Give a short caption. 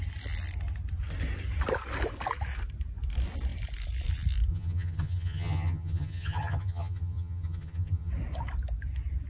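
Spinning fishing reel being cranked, giving faint fine clicking, over a low steady rumble.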